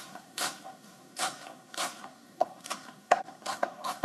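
Chef's knife chopping fresh cilantro on a plastic cutting board: separate knife strikes against the board, irregular at first, then quicker in the last second.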